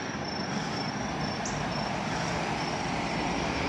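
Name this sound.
insects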